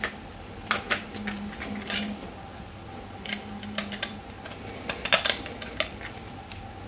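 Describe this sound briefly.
Small screwdriver driving screws through a circuit board into standoffs: faint, scattered small clicks and scrapes, with a few louder clicks in the later part.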